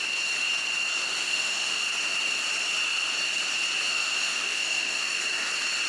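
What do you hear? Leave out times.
F-16 fighter's Pratt & Whitney F100 turbofan running at ground idle: a loud, steady high-pitched whine over a hiss, unchanging throughout.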